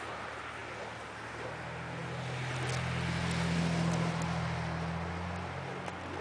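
A car driving past: its engine hum swells to a peak about halfway through and fades away, over a steady rush of noise.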